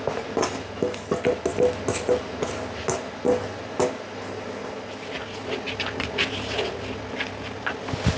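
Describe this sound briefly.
Pizza dough being tipped from a bowl and kneaded by hand on a floured silicone mat: scattered soft taps and pats of hands on dough.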